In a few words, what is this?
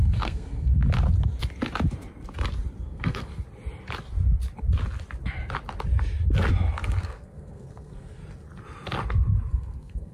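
footsteps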